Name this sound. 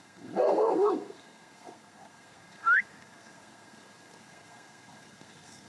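horse hooves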